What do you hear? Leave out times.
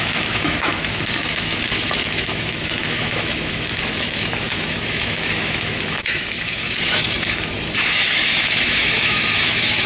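Eggs frying in a non-stick pan.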